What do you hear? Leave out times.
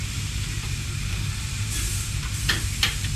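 Fowler steam ploughing engine in steam, giving a steady hiss over a low rumble as it edges down the trailer ramps.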